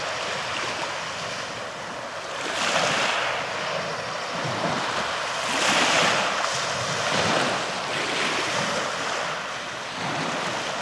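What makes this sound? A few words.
lake waves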